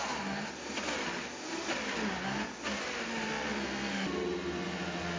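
Vitamix blender motor running at high speed, pureeing frozen bananas into a soft-serve ice cream as the tamper is pushed down into the jar. Its pitch dips and recovers several times as the frozen fruit loads the blades, then steadies and cuts off suddenly at the end.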